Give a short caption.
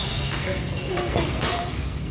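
Badminton rackets striking shuttlecocks on several courts, giving sharp cracks at irregular intervals, mixed with short high squeaks and a background of distant players' chatter.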